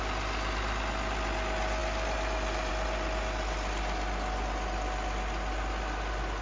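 Motor grader's diesel engine running steadily at a constant speed.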